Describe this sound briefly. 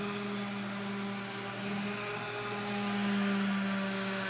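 Electric random orbital sander running steadily on a wooden live-edge slab, with a thin high whine over its motor hum; the pitch dips slightly now and then as it is pressed into the wood.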